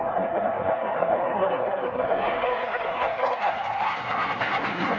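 Hawker Hunter jet's engine roaring as it flies over, a steady rushing roar that turns brighter and harsher from about halfway through as the jet passes close overhead.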